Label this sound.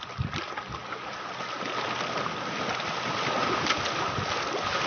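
boat wake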